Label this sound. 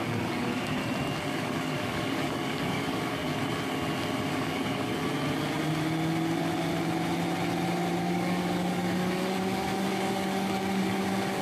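blender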